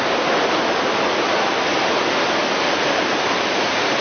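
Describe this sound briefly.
Steady rush of muddy floodwater pouring through a dam spillway, a constant even noise with no breaks.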